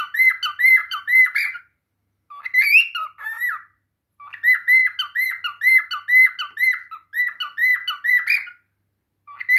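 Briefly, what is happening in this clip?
Male cockatiel singing to its reflection in a cage mirror.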